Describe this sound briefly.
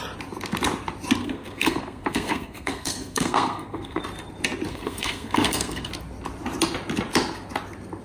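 Irregular plastic clicks, knocks and rattles as a GoPro camera is handled and pushed into a black plastic frame case, a few of the snaps much louder than the rest.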